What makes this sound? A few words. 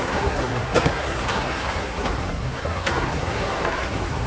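ocean wave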